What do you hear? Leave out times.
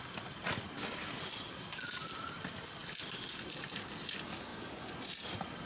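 Steady high-pitched insect drone, with scattered crackles of dry bamboo leaves and bamboo shoots being handled and trodden on.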